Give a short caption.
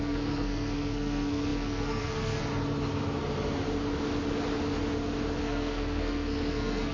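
Steady drone of boat engines with several held tones, under the rush of wake water and wind from a fast ferry underway with a pilot boat running close alongside.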